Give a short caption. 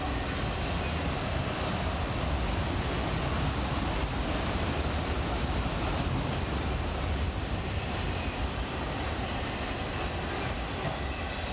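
CSX freight train of enclosed autorack cars rolling past at a grade crossing, a steady heavy rumble and wheel clatter.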